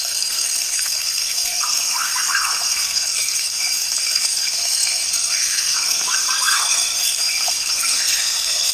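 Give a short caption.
Rainforest ambience recording: a brook trickling under a steady high-pitched drone.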